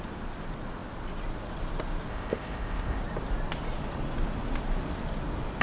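A few faint, scattered clicks and taps of hands working a portable jump starter and its cable, over a low steady background rumble.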